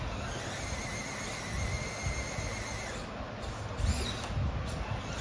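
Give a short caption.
Small electric motors of RC crawler trucks whining, the pitch rising and falling with the throttle, over a rough rumbling noise.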